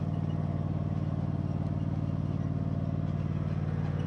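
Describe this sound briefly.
Cub Cadet riding lawn mower's engine running steadily as the mower is driven across the grass.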